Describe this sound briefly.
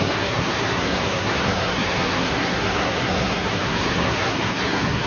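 Loud, steady static hiss with no speech, running evenly without change.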